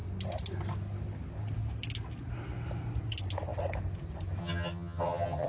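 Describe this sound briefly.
Hand tools clicking and scraping against metal parts under a car, over a steady low hum.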